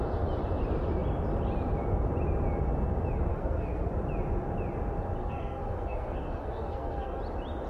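Boeing 777 twin-jet climbing away after takeoff: a deep, steady jet rumble that slowly fades. Over it a bird calls in short falling chirps, about two a second.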